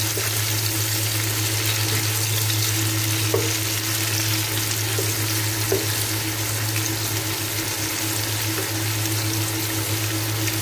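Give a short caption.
Whole shrimp sizzling as they sauté with garlic and onion in a nonstick frying pan, stirred with a wooden spatula that ticks against the pan a few times. A steady low hum runs underneath.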